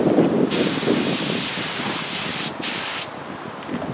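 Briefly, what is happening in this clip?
Air spray gun (siphon-feed, cup below) spraying paint onto an engine, its compressed-air hiss starting and stopping with each trigger pull in many short passes.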